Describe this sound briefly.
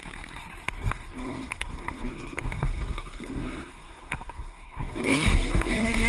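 1996 Honda CR250's two-stroke engine revving up and down as the dirt bike is ridden hard over a dirt track, with scattered sharp knocks.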